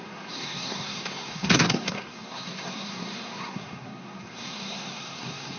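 A fishing boat's engine running steadily over the hiss of wind and water, with a loud short rush of noise about one and a half seconds in.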